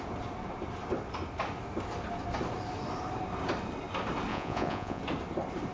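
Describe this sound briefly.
Tram running on street track.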